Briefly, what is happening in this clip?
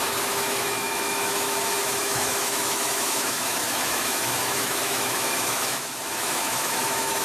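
Single-disc rotary floor sanding machine with a dust-extraction hose, running steadily with a motor whine over a loud rushing noise.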